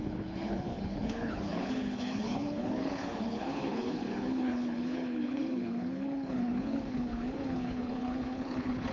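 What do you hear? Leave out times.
Autograss race cars' engines running hard on a dirt track, several at once, their pitch rising and falling as they rev.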